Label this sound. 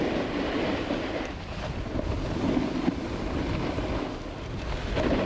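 snowboard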